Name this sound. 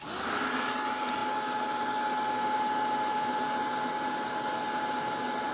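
heat gun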